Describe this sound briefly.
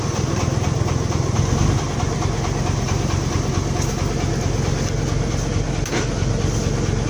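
Isuzu 10PD1 dump truck's diesel engine being started.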